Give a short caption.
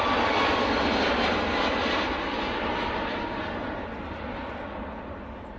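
Boeing 737 MAX 8's CFM LEAP-1B turbofan engines at takeoff thrust as the jet lifts off and climbs away.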